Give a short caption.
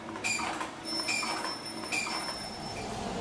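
A steady background hum.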